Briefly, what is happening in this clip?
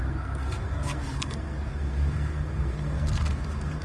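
Steady low rumble of road traffic, with a few short sharp clicks scattered through it.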